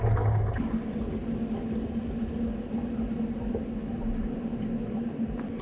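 Water rushing and splashing as hot water is poured back into a LightObject CO2-laser water chiller and pumped out of its outlet hose into a plastic jug. A steady hum comes in about a second in.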